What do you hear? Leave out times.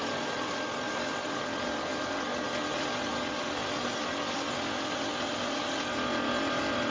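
A LeisuWash touchless automatic car wash running while its overhead arm sprays foam and water over a car. The pump gives a steady mechanical hum over a hiss of spray.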